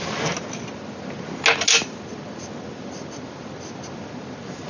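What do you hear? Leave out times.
Small handling noises.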